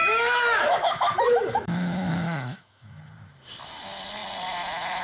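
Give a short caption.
Sleeping men snoring, heard in two clips one after the other.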